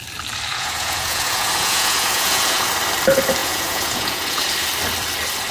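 Milk sizzling as it is poured into hot ghee-roasted moong dal, a steady hiss that swells over the first couple of seconds. A single light knock about three seconds in.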